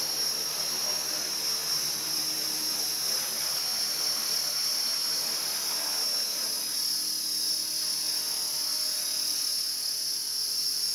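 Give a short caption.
Small electric RC helicopter hovering: a steady, high-pitched whine of the motor and gears over the rotor noise.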